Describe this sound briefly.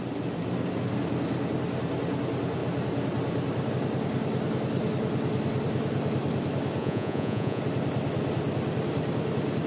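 Richpeace multi-head embroidery machine running, its needles stitching quilted saddle pads with a fast, even mechanical rhythm.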